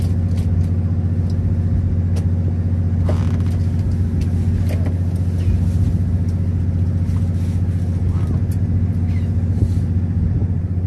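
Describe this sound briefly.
Fishing boat's engine running steadily, a constant low drone, with a few faint light clicks over it.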